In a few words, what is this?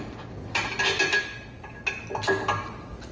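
wrench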